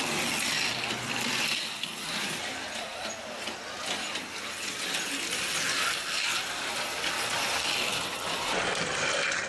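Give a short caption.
HO-scale AFX Tomy Super Racing Turbo slot cars running laps, their small electric motors whining in brief swells as the cars pass close by, again and again.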